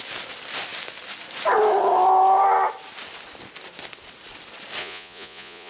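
A leashed scent hound gives one long baying howl, held at a steady pitch for just over a second, while working a wild boar scent trail. Brush crackles underfoot around it.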